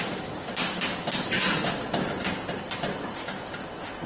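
Chalk on a blackboard as characters are written: a series of short taps and brief scratches, busiest between about one and two and a half seconds in.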